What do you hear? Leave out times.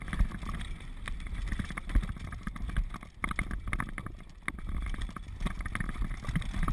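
Downhill mountain bike descending a dirt trail: a steady rumble of tyres and bike over the rough ground, with frequent rattling clicks and knocks as it hits bumps.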